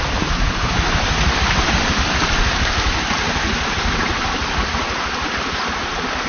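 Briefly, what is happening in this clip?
Wind outdoors: a steady rushing hiss, with low, uneven buffeting of wind against the microphone.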